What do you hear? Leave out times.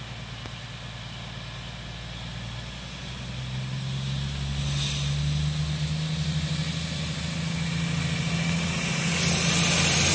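Class 222 Meridian diesel multiple unit pulling away from the platform.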